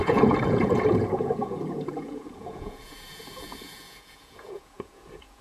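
A sudden gush of water, bubbling and gurgling, that dies away over about two and a half seconds. A brief hiss follows about two and a half seconds in, then a few faint clicks.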